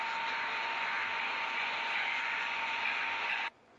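Thermal label printer built into a weighing scale running as it prints a label: a steady mechanical whir with a thin steady whine over it, cutting off suddenly near the end.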